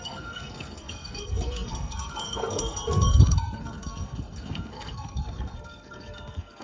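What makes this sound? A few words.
goats and sheep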